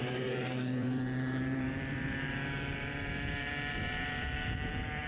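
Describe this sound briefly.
Small two-stroke kid kart engines (50cc and 80cc) running at speed.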